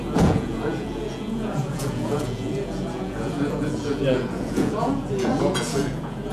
haus becker, möwenstr. 15, 42281 wuppertal
Wuppertal, Germany